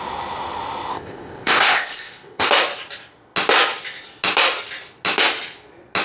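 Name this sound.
airsoft pistol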